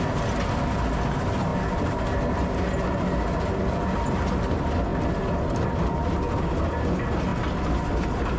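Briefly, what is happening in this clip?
Metso 130 jaw crusher crushing blasted limestone: a loud, steady rumble and rattle of rock being broken between the jaws.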